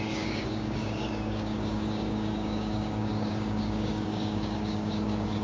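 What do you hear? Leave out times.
Short, high, wavering bird calls.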